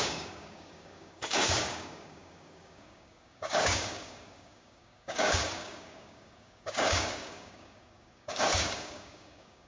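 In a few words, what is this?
pile driver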